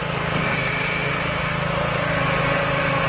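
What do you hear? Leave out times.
Small gasoline engine of a Powerhorse wheelchair power-drive unit running steadily while it carries the wheelchair across grass.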